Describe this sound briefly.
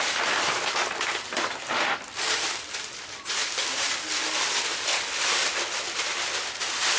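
Clear plastic wrapping and a paper shopping bag rustling and crinkling as a handbag is pulled out and unwrapped by hand, in irregular crackly bursts.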